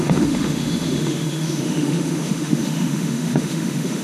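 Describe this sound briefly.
Water sloshing and lightly splashing as a largemouth bass is held by the lip at the surface and released, with scattered small clicks and knocks.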